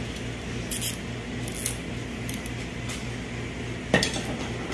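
Light clicks and a sharper clank of steel transmission clutch plates being handled and set down, the loudest about four seconds in, over a steady low hum.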